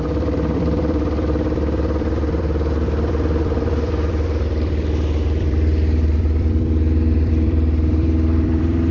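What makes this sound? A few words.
outboard motor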